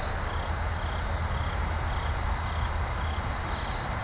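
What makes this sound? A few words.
cricket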